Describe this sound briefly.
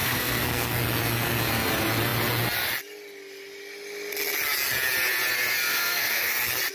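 Parkside angle grinder cutting metal on a vacuum-cleaner motor in about six passes, a loud grinding each time, with the disc whining freely in the short gaps between cuts.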